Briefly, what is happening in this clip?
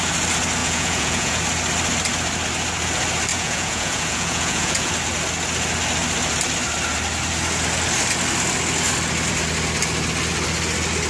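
Ford 861 Powermaster tractor's four-cylinder engine running steadily, with a low hum.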